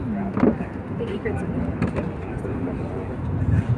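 Low chatter of passengers over the background noise of an open tour boat, with one short loud sound about half a second in.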